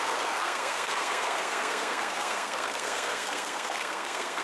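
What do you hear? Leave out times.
Steady sound of flowing water, like a stream, swelling and easing slightly in level.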